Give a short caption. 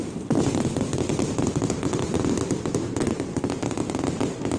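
Fireworks display: dense, rapid crackling and popping from aerial shells.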